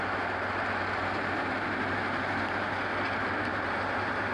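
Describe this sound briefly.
Caterpillar Challenger MT865C tracked tractor's six-cylinder C18 diesel running steadily under load while pulling a cultivator through the soil.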